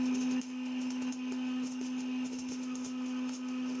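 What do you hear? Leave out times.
Electric hot-air popcorn maker running: its fan motor hums steadily while corn kernels pop and the popped corn is blown out into a plastic bowl, giving many quick pops and ticks over the hum.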